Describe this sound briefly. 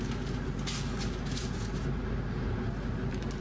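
Baking paper crinkling and rustling in short bursts as it is spread and smoothed on a metal oven tray, over a loud, steady motor hum.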